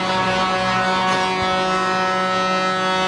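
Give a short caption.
Arena goal horn sounding one steady, unbroken tone rich in overtones, signalling a goal just scored by the home team.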